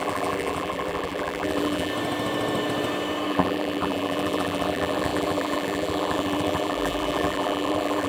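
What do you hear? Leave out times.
Moulinex electric hand mixer running steadily, its beaters whipping egg whites and sugar into meringue in a glass bowl.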